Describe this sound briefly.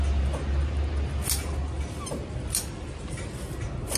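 Scissors snipping through water spinach stems at harvest.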